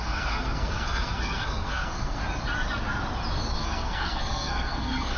07:00 Berlin Buch, Lietzengraben - wetland ambience
15 April 2022, 07:00